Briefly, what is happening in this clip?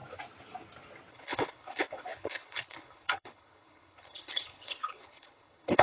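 A wire whisk stirring thick, wet gram-flour batter in a stainless steel bowl: soft wet squelching and scattered light clicks of the whisk against the steel.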